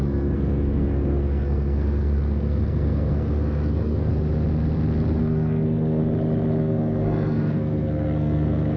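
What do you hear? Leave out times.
Paramotor engine and propeller running in flight, the engine note rising and falling several times as the revs change.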